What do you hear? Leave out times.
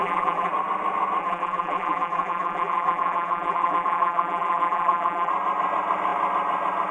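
MTH Premier O scale GP40 model diesel locomotive running on the track, its onboard sound system playing a steady diesel engine sound through a small speaker over the whir of its motors.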